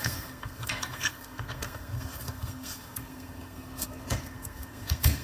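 Light clicks and knocks from handling a network cable and its plug at a laptop, with two sharper clicks about four and five seconds in.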